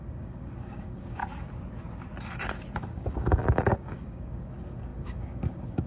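Pages of a picture book being turned by hand: a soft paper rustle, then a quick run of flaps and taps a little past the middle, the loudest part, and a few light ticks after.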